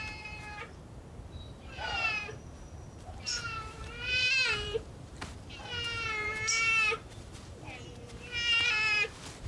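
Black bear cub calling for its mother: about five drawn-out, wavering, meow-like cries, each a second or so long and spaced about two seconds apart. The calls carry no alarm; the cub has lost sight of its mother and is trying to find her again.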